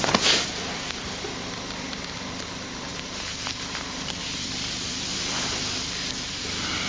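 Steady hissing background noise with a faint low hum. A short, sharp rustle-like sound comes just under half a second in.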